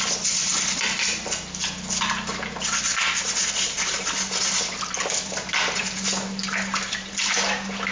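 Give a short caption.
Hard plastic parts of a vintage Kenner Slave One toy clattering and knocking against each other and the ceramic sink as they are washed and scrubbed with a toothbrush in soapy water, with splashing and sloshing.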